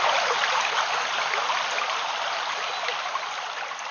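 Water rushing, like a small stream, with a steady hiss that fades out slowly.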